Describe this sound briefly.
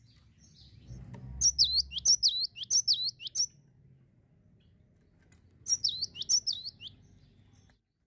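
Cinereous tit (gelatik batu) singing.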